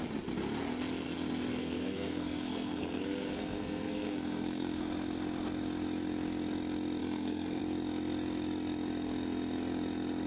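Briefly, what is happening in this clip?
RC aerobatic model plane's engine and propeller running on the ground.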